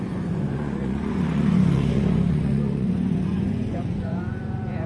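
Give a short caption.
Street traffic dominated by a motorcycle engine running and swelling louder and softer several times, with voices now and then.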